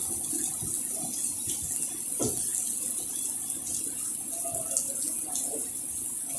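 Heavy rain pouring onto a flooded asphalt parking lot, a steady, even hiss of drops splashing on wet pavement and standing water.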